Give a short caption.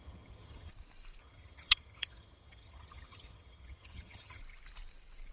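Seawater sloshing and gurgling around a camera held at and under the surface while snorkeling, heard muffled with a steady low rumble.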